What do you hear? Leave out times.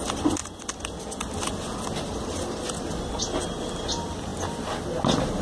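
Light rustling and small clicks of hands handling a folded-paper origami model and a plastic glue squeeze bottle.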